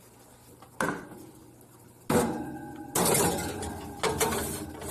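A glass baking dish being put into an oven: a click, then a louder knock, then the glass scraping and clinking against the metal oven rack as it slides in.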